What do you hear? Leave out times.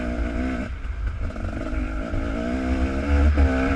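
Two-stroke dirt bike engine revving hard and easing off over and over, its pitch climbing and dropping again and again with throttle and gear changes.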